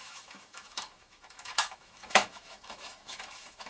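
Hard plastic parts of a PlayStation 4 being handled and fitted as its internal power supply goes back into the open chassis: a few scattered clicks and knocks, the loudest about two and a half seconds in.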